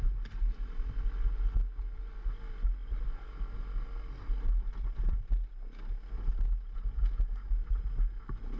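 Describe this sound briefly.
Enduro motorcycle engine revving up and down again and again while riding rough off-road terrain, picked up on the rider's action camera. A heavy low rumble on the microphone and scattered knocks and clatter run under it.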